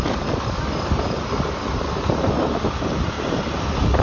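Road noise from a moving vehicle, with wind buffeting the microphone in irregular low thumps.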